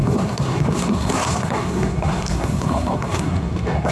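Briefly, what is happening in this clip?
Scissors cutting open a cardboard shipping box: scattered sharp snips and clicks.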